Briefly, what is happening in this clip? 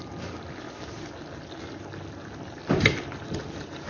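A pot of papaya in coconut milk simmering, a steady bubbling hiss, with a handful of short sharp clicks or taps scattered through it.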